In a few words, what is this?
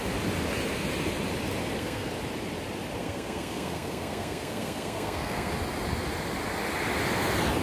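ocean waves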